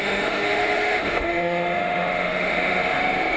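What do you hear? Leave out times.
1965 Lotus Cortina Mk1's twin-cam four-cylinder race engine heard from inside the stripped cabin at racing speed. Its pitch climbs through the revs and drops sharply again and again as the gears change and the car brakes for corners.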